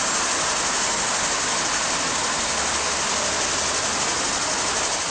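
Steady hum and rushing noise of an MTR M-Train electric train and the station, as the train approaches along the track.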